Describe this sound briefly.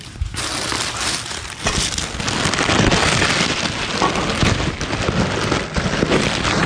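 Plastic mailer bag crinkling and rustling as it is handled right against the microphone: a dense crackle with scattered knocks.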